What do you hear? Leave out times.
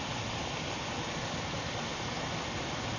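Steady rush of a small stream running over rocks, even and unbroken.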